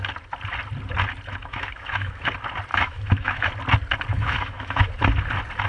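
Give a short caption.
A surfer paddling a longboard through the sea: hands stroking the water and sea water splashing and rushing past a camera on the board's nose.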